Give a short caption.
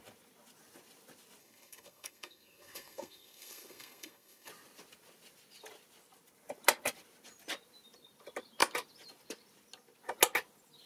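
Scattered light taps and clicks of a pointed marking tool, pressed into the holes of a perforated strip on a wooden board to mark hole positions.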